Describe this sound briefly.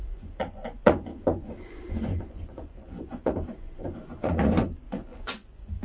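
Plastic back cover of a Samsung LCD TV being unscrewed and lifted off its metal chassis: an irregular run of clicks, knocks and plastic rubbing and scraping.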